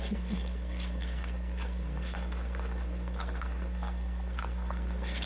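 Miniature dachshund puppy chewing and mouthing a tennis ball: a run of short, irregular crunching clicks that come thicker near the end.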